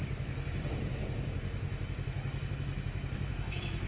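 Bristol Veloce 500 motorcycle engine running steadily under way, heard from the rider's seat. A brief high-pitched tone sounds near the end.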